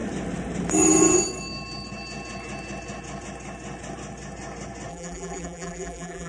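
A bell rings once, sharply, about a second in, its tones dying away over the next couple of seconds, over a steady machine whirr with a fast, even ticking.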